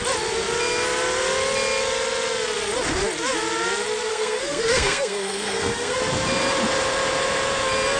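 The ZMR 250 racing quadcopter's four 2300 kV brushless motors and 5x4 props whining, picked up close by its onboard camera. The pitch holds fairly steady, then sags and wobbles quickly with throttle changes near three and five seconds in, with rushes of noise, loudest about five seconds in, before settling again.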